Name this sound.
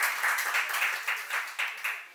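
applause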